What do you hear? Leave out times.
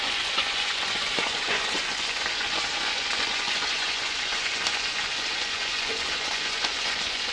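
Mojarras (tilapia) frying in hot oil in a pot over a wood fire: a steady sizzle.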